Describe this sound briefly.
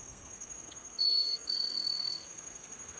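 Natural grassland ambience: an insect trilling steadily at a high pitch.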